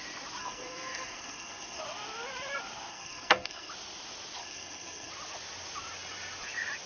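Ducks and hens feeding as a flock, with soft scattered clucks and calls, a few of them rising in pitch, mostly between one and three seconds in. A single sharp knock comes about halfway through.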